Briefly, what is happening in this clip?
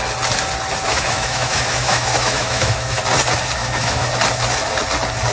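Small portable electric cement mixer running with a steady low hum while its tilted drum turns and pours out wet concrete, the gravel in the mix giving a gritty rattle.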